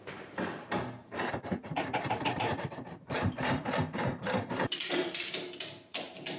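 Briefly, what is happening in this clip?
Rapid clicking and clattering of hand work on a motorcycle lift: a ratchet strap being worked and the lift's front-wheel clamp being set.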